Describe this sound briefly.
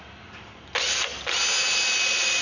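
Cordless drill running at a steady speed as a 4 mm bit bores through an MDF door-jamb head, two holes in turn.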